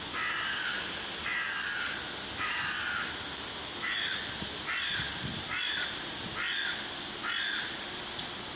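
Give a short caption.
A bird calling.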